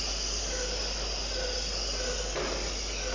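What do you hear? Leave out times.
Small electric radio-controlled cars racing, their motors giving a faint high whine that rises and falls as they speed up and slow down.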